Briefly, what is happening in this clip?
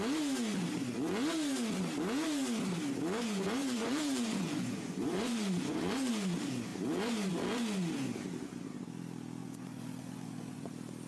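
Sport motorcycle engine revved again and again with a twist of the throttle.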